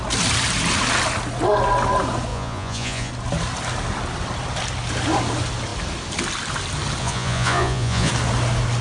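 Swimming pool water sloshing in waves and splashing over the pool's edge onto the concrete deck, set rocking by earthquake shaking, over a steady low hum.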